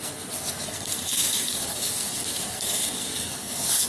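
Lye (sodium hydroxide) granules sprinkled from a plastic pitcher onto frozen milk cubes in a plastic mixing cup: a dry, hissing trickle starting about a second in and lasting about a second and a half, with a light knock near the end.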